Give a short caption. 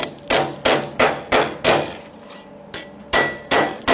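Small hammer lightly tapping a thin welded sheet-metal panel against a bench vise that serves as a dolly, flattening areas warped by the welding.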